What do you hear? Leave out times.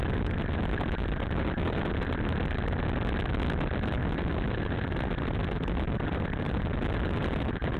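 Loud wind rush and motorcycle engine noise while riding, buffeting as the bike slows.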